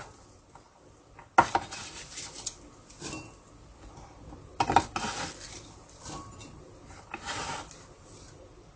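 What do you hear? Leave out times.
Chef's knife cutting onion on a wooden cutting board: a handful of separate sharp knife strikes on the board.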